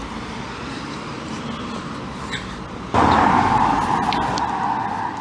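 Street traffic noise: a quiet steady background hum, then from about halfway in a louder rush of a car on the road that gradually fades away.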